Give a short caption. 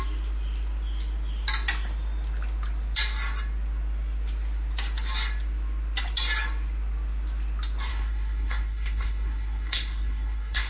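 Scattered light clinks and taps of a steel bowl and a metal pot as bare hands pick boiled chicken necks out of broth and drop them among torn roti, about a dozen over the stretch, over a steady low hum.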